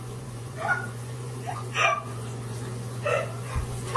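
A woman giggling in three short bursts over a steady low hum.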